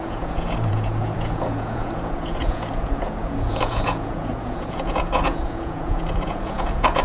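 Hand chisel paring thin shavings from the edge of a small wooden scoop: a series of short scraping cuts about a second apart.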